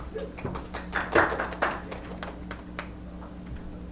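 Light, scattered clapping from a small audience, a few irregular claps that thin out after the first couple of seconds, over a faint steady room hum.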